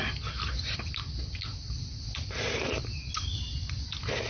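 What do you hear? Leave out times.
A person eating balut egg with broth from a spoon.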